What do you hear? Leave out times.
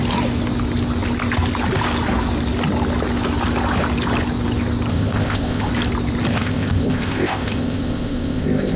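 Dogs paddling and splashing in a backyard inflatable pool: irregular water splashes and sloshing, over a steady low hum.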